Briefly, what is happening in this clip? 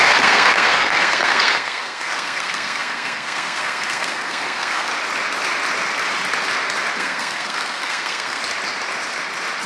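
Audience applauding.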